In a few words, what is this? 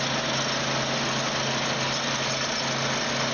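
crane engine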